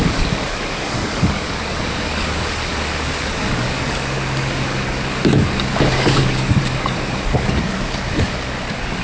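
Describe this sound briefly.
Steady rush of flowing creek water.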